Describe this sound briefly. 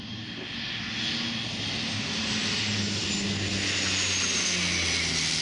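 Twin turboprop engines of a Piper PA-31T Cheyenne II on approach, with a high whine that falls in pitch as the plane passes.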